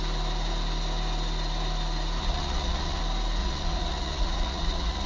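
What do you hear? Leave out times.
Turbocharged Honda S2000 engine idling steadily after its first start-up, with a steady high whine over the low running note and no revving.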